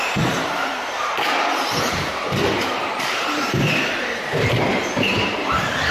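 Electric 1/10-scale RC buggies racing: four sharp knocks and thuds as the cars land from jumps and hit the track's kerbs, the loudest about four and a half seconds in.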